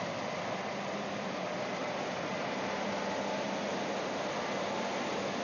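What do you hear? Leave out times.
Case IH Axial-Flow combine harvesting corn, its engine and threshing machinery running in a loud, steady drone.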